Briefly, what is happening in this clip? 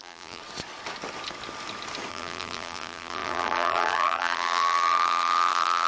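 Sharp VC-M530 VHS video recorder fast-forwarding a cassette.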